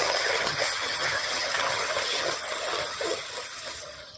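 A long, steady hiss of air drawn in through clenched teeth, as in sitkari pranayama breathing. It starts abruptly, lasts about four seconds and cuts off with a short mouth click near the end.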